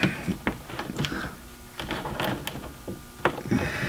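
Fingers prying and working a wiring plug loose from a car's rear hatch panel: scattered light clicks, scrapes and rubbing of rubber and plastic.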